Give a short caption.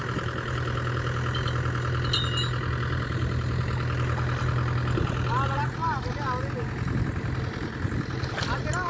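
Tractor diesel engine idling steadily.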